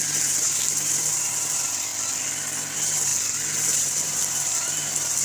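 Petrol brush cutter running with nylon trimmer line, cutting grass: a steady engine note that swells and eases every second or so as the line sweeps through the grass, over a high whirring hiss.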